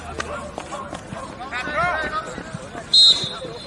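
Players shouting across a football pitch, then a short, loud blast of a referee's whistle about three seconds in, the signal for the free kick to be taken.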